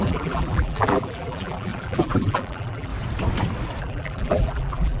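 Wind rumbling on the microphone over water lapping against a small boat's hull, with a few short knocks and splashes scattered through.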